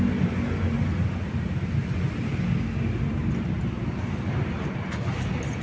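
Yanmar 4TN84 four-cylinder diesel engine of a 15 kW generator set running steadily with a low, even hum, the engine at working temperature.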